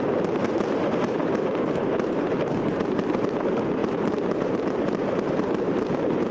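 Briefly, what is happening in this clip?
Professional fireworks display: a dense, unbroken barrage of launches and bursting shells, the bangs and crackles following too fast to separate.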